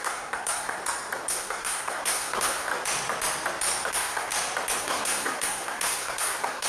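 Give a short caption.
Table tennis ball being hit back and forth in a rally.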